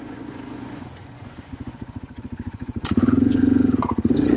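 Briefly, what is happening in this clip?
KTM 500 EXC-F single-cylinder four-stroke dirt bike engine running on a trail.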